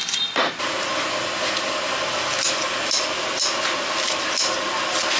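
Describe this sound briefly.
Scissors snipping through bunches of leafy greens: a string of sharp, irregular clicks.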